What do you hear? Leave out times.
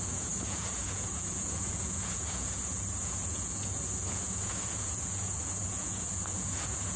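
Steady high-pitched insect chorus, with a few scattered short clicks and knocks.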